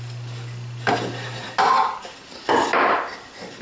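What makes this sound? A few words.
square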